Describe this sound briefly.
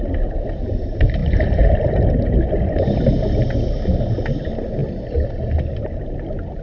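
Scuba divers breathing underwater.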